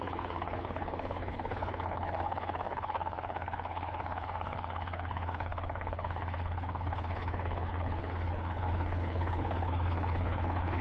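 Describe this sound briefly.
Robinson R22 Beta II helicopter hovering low, its two-blade main rotor and Lycoming four-cylinder piston engine running steadily.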